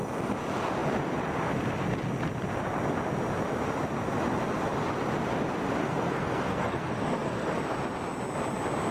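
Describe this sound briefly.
Steady rush of wind and propeller noise on the onboard camera's microphone of an FPV model aircraft in flight.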